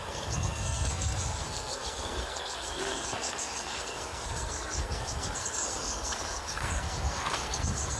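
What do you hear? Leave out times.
Nestlings calling at the nest.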